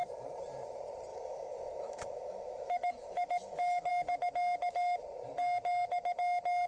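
Morse code (CW) from a Yaesu portable HF transceiver's speaker: a steady pitched beep keyed on and off in dots and dashes over the receiver's band-limited hiss. A short burst of Morse at the start, then about two and a half seconds of hiss alone, then a longer run of Morse from about three seconds in until near the end.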